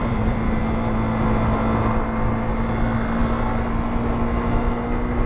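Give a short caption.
Yamaha Fazer 250's single-cylinder four-stroke engine running steadily at cruising speed under a rush of riding noise.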